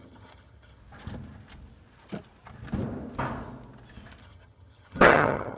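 Split firewood logs being set and knocked onto a woodpile: a string of wooden clunks, the loudest a little over four and a half seconds in.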